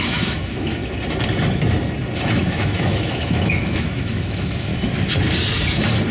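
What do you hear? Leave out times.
Freight train wagons rolling by, their wheels knocking irregularly over rail joints above a steady low rumble.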